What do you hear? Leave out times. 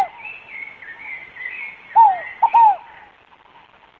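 Rolinha fogo-apagou, a small Columbina ground dove, cooing.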